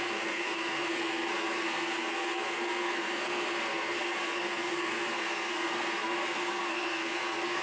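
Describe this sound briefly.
1949 GE RA-949 portable dishwasher running its wash-rinse cycle: a steady motor hum with a rush of water churning inside the tub.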